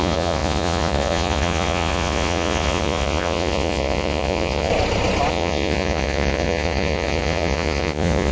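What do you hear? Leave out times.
Several people talking at once over a steady low hum, typical of roadside crowd chatter.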